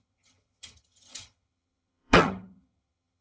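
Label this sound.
knocking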